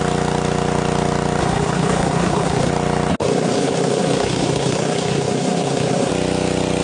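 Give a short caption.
Small engine of a large-capacity water pump running steadily at constant speed.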